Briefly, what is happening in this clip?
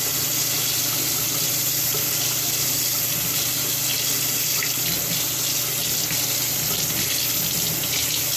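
Running water pouring steadily onto a window air conditioner's plastic mesh filter and splashing into a utility sink as the filter is rinsed clean.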